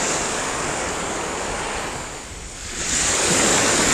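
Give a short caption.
Sea waves breaking and washing up a pebble beach.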